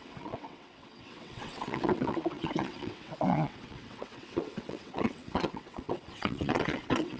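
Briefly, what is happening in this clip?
Mountain bike riding down a dirt trail covered in fallen leaves: tyres rolling over leaves and dirt, with frequent rattles and knocks from the bike over bumps.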